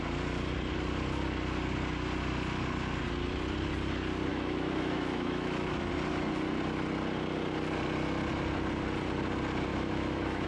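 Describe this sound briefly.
Rokon Trail-Breaker 2x2's 7 hp Kohler single-cylinder engine running steadily under load as the bike climbs a steep hill in snow, heard close up from the bike.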